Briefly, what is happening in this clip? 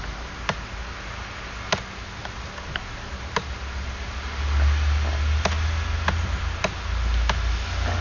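Computer mouse clicking.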